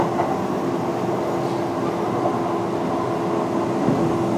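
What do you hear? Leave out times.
Running noise of a Kintetsu 8600 series resistor-controlled electric train at speed: a steady rumble of wheels on rail, with a couple of louder knocks over rail joints.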